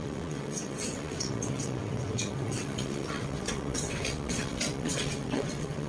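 Scattered light clicks and taps over a faint steady low hum, from pig-tailed macaques moving about and handling things on a wooden bed.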